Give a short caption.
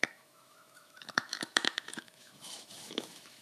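Close-miked biting and chewing of hard dried clay.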